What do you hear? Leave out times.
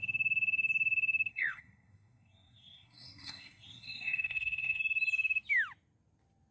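Common iora (cipoh) whistling.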